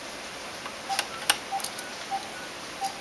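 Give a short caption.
Scattered sharp clicks and light taps of a small screwdriver and tiny screws against a laptop's plastic and metal case as the screen hinge screws are taken out.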